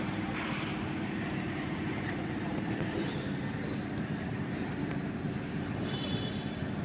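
Steady low hum of an idling engine, with a few faint, short high chirps above it.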